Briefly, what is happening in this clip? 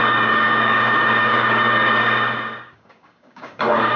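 Metal lathe running with a steady whine while a boring bar cuts the inside of a spinning brass bar.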